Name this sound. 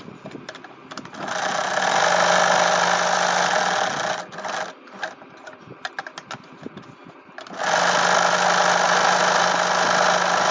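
sewing machine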